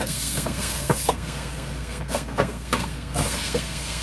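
Cardboard shipping box being opened by hand: its flaps rustling and scraping, with a series of short knocks as it is handled.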